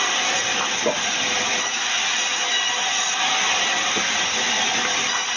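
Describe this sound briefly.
Sawmill band saw cutting a sengon (albizia) log, squaring it into a beam: a loud, steady rush of noise from the blade running through the wood.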